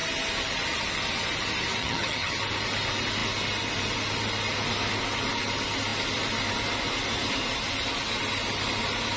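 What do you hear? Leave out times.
Band sawmill running steadily as its blade cuts through a teak log, a continuous whining hiss.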